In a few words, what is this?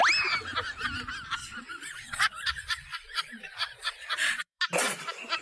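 laughter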